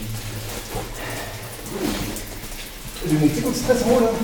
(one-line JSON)
{"title": "Rimogne, France - Climbing a shaft", "date": "2018-02-11 10:55:00", "description": "Into the underground slate quarry, a friend is climbing a very inclined shaft. It's difficult to walk as everything is very sliding.", "latitude": "49.84", "longitude": "4.54", "altitude": "244", "timezone": "Europe/Paris"}